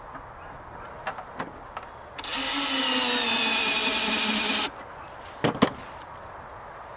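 Cordless drill with a driver adapter runs for about two and a half seconds, screwing a plastic watering nipple into the wall of a plastic bucket; its pitch sinks a little as the nipple snugs up. A couple of sharp knocks follow as the drill is set down on the table.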